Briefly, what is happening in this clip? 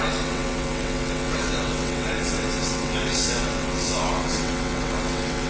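Steady electrical mains hum over faint hiss, with a few short, soft hissy sounds coming and going.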